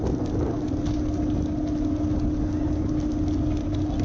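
Fishing boat's engine running steadily, a constant hum over a low rumble.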